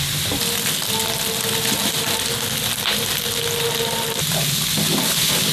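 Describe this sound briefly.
Food sizzling as it cooks, with frequent sharp clicks.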